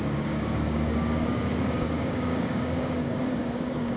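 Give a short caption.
On board a 1999 NovaBus RTS transit bus with a Cummins ISC diesel and ZF Ecomat six-speed automatic.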